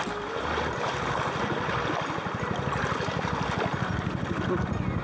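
Lake water splashing under a swimmer's strokes, with the fast, even chop of a helicopter's rotor coming in about halfway through and continuing.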